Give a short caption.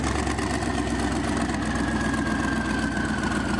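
A 900-horsepower custom airboat engine starts suddenly and runs loud and steady, driving its spinning caged propeller, while it warms up. Its pitch shifts a few times.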